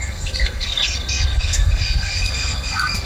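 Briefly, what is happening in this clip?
Small songbirds chirping faintly at a feeder, with many short high notes in quick succession over a low outdoor rumble.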